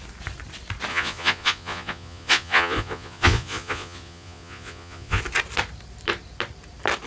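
Paws and claws of a cat and a dog patting and scratching on tatami mats during play with a cat-teaser toy. The taps come irregularly, with a few heavier thumps about three and a half and five and a half seconds in.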